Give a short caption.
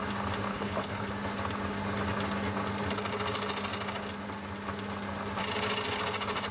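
Myford metalworking lathe switched on, its electric motor and belt-driven headstock starting up at once and running with a steady hum.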